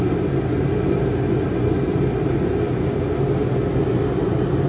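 Hot-air sneaker dryer running: a steady whirring drone from its blower with a low hum under it.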